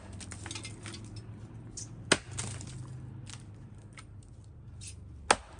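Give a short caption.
Axe strikes chopping into the trunk of a standing tree being felled by hand.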